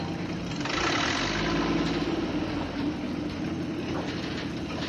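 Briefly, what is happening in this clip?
Steady engine-like noise of construction machinery.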